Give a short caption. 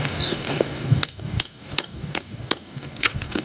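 Hand tool chipping into hard, stony soil to free a buried crystal.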